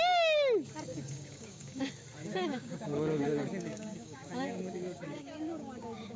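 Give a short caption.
Aerosol party snow-spray cans hissing as they are sprayed, under a crowd's overlapping voices.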